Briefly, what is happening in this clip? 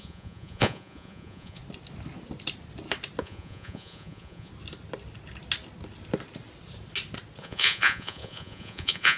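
Plastic shrink wrap being torn and peeled off a boxed Blu-ray/DVD set: irregular crinkling.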